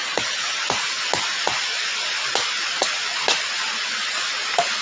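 Eight sharp knocks at uneven intervals, the last one weaker, over a steady hiss.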